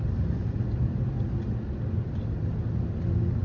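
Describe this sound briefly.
Cabin noise of an Airbus A321 taxiing: a steady low rumble from the engines and the rolling airframe.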